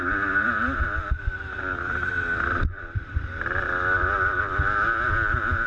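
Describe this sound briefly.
A motocross dirt bike engine revving up and down repeatedly as the bike is ridden hard, heard from a helmet-mounted camera. The sound drops off briefly a few times.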